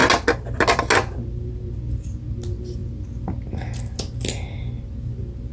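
Quick sharp clicks and taps of small objects being handled close to the microphone: a quick cluster in the first second, then a few single clicks a few seconds in.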